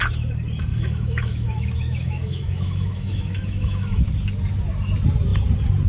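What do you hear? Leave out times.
Rustling and crackling of a nylon cast net and dry leaves as hands pull a fish free from the mesh.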